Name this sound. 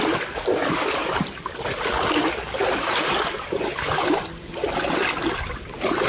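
wading footsteps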